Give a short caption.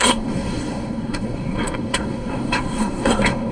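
Small clicks and taps from tweezers and thin wires being handled on the TV panel.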